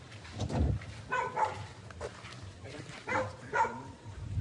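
A dog barking, a couple of short barks at a time, twice. There are low thuds in between.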